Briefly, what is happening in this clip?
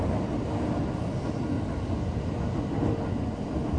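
Electric train running at speed, heard from inside the car just behind the driver's cab: a steady low rumble of wheels on the rails.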